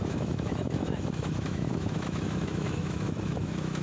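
Motorcycle engine running steadily while riding, mixed with wind noise on the microphone.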